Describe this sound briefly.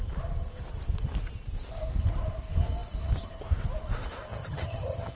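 Footsteps of a person walking on a paved lane, with scattered faint knocks, and an uneven low rumble on the microphone.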